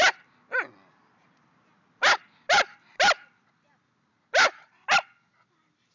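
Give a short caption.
Large black curly-coated dog barking at close range: nine short, loud barks at irregular intervals, several in quick pairs, each with a brief rise and fall in pitch.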